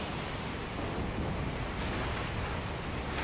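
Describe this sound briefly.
Thunderstorm at sea: a steady hiss of heavy rain and ocean surf, with thunder cracking and rumbling about half a dozen times.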